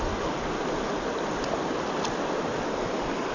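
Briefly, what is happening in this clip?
Steady rush of a mountain river's flowing water.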